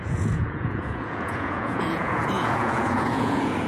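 A car passing on a nearby road: tyre and engine noise swelling to a peak about three seconds in, then easing off.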